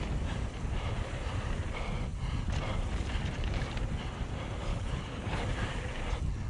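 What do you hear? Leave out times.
Wind buffeting an action camera's microphone during a fast mountain-bike descent on a wet trail, a steady rough rumble with tyre and trail noise underneath.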